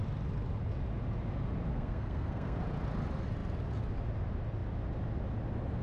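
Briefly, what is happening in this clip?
Street traffic noise: a steady low rumble of engines and tyres, with a few louder vehicles passing close by.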